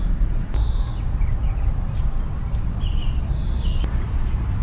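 Outdoor background: a steady low rumble, with a few short high bird calls about half a second in and again two and a half to three and a half seconds in.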